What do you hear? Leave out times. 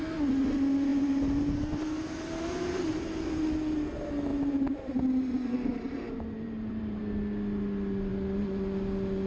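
Sport motorcycle engine heard from onboard at track speed. The note climbs as the bike accelerates, drops sharply at gear changes, and falls away when it slows for corners. Wind buffets the microphone underneath.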